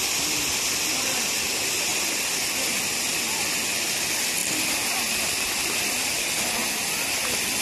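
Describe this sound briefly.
Steady rushing hiss of water falling from a cliffside waterfall.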